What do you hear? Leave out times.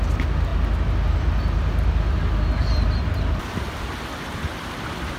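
Outdoor city street ambience.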